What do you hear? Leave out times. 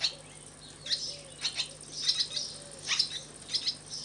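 Barn swallows at a mud nest.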